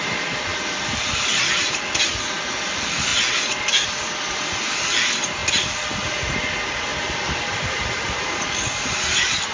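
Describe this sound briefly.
CNC metal spinning machine running, its spindle turning an iron blank while the roller presses the metal down onto the mandrel.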